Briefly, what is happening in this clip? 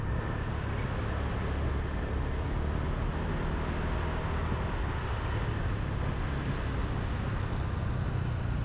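Riding a motorbike in city traffic: a steady low engine and road rumble, mixed with the surrounding traffic of motorbikes and cars.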